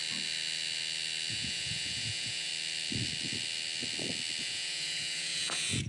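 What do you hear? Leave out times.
Xiaomi Mi 1S portable electric air compressor running steadily, pumping up a bicycle tyre through a hose on the valve, with a high, even motor whine.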